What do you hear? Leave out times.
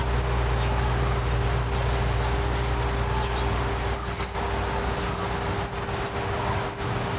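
Insects chirping.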